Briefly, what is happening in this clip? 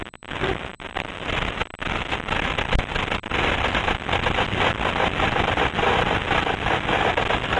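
Stadium crowd applauding, a dense crackling clatter of many clapping hands that holds steady throughout.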